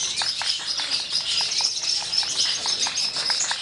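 Caged songbirds, among them a long-tailed shrike (cendet), singing together in a dense, unbroken chatter of high chirps, with a short lower note repeated about three times a second.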